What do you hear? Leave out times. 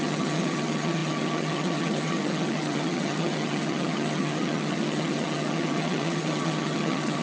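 Wood lathe spinning at high speed with a steady hum and a faint higher whine, as a rag is pressed against the turning wooden bowl to heat it and burn in shellac friction polish.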